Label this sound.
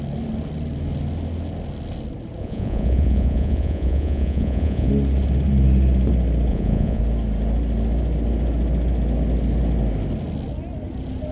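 car engine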